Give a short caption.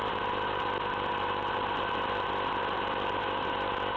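Motostandard Super U6 motoculteur's 200 cc two-stroke engine running at a steady speed on its first start, its note even throughout.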